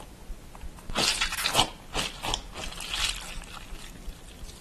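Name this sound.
stress ball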